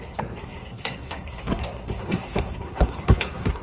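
Footsteps crunching on wood-chip mulch, with scattered knocks that get busier and louder in the second half and a couple of heavy thumps about three seconds in.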